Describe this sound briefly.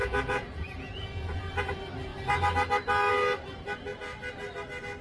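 Car horns on passing vintage cars sounding in rapid repeated toots, in three bursts, over a low engine rumble and crowd noise.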